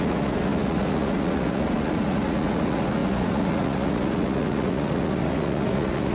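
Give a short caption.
Plastic film crusher on a PE film washing line running steadily and loudly as it shreds wet PE film, a continuous machine drone with a steady low hum.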